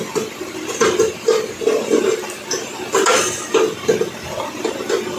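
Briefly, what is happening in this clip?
Light metallic clicks and taps of long-nose pliers working on a rice cooker's thermostat switch bracket and spring, at irregular intervals.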